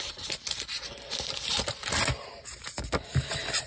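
Plastic trading-card sleeves being handled, with on-and-off rustling and crinkling and a louder rustle about two seconds in.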